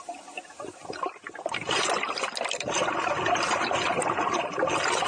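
Underwater bubbling and water churning around a scuba diver just below the surface: scattered crackles for the first second and a half or so, then a dense, steady rush of bubbles.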